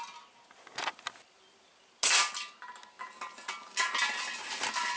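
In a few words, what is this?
air rifle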